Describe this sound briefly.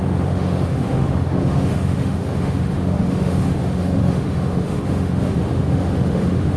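A boat's engine running steadily as a low, even hum, under the rush of water and wind buffeting the microphone.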